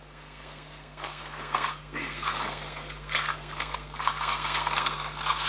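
Irregular rustling and shuffling of a person moving about and handling things, starting about half a second in, over a faint steady electrical hum.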